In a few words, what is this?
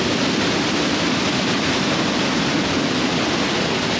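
waterfall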